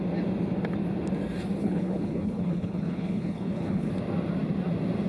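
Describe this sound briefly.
Steady cabin noise of an Airbus A320 airliner in flight: the constant rush of airflow and engines heard from a passenger seat.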